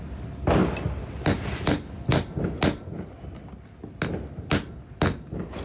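Hammer striking metal in two quick runs of sharp, ringing taps, about two a second, while a drive shaft U-joint is being reassembled, with its bearing caps tapped into the yoke.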